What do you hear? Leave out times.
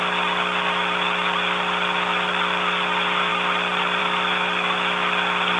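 Steady background hum and hiss on the space station's audio link, several fixed hum tones over an even hiss, with nobody speaking.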